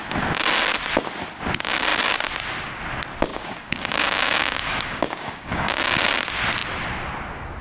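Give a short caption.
Consumer fireworks going off in quick succession: sharp bangs and pops mixed with hissing bursts.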